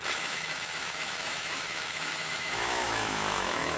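Cordless electric ratchet running continuously, driving a self-tapping screw through the lower air spring bracket into the steel spring perch. A lower, wavering tone joins about two and a half seconds in as the screw bites.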